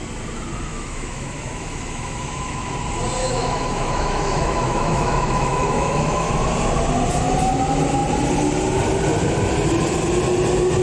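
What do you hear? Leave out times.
Toei Mita Line 6500-series subway train pulling out of an underground station: the motor whine rises in pitch as it accelerates, over a growing rumble.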